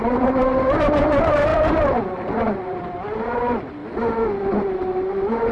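Electric motor of a 38-inch RC boat whining under throttle, heard from on board over water and wind noise. The whine eases off and drops in pitch about one and a half seconds in, then holds a lower steady pitch.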